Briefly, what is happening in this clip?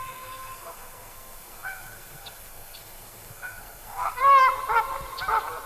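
Geese honking repeatedly, with calls coming in clusters and overlapping as if from several birds.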